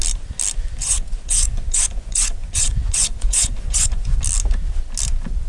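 Hand socket ratchet clicking in short, quick back-swings, about two to three a second, while tightening the bolt that clamps the new parking brake cable in place.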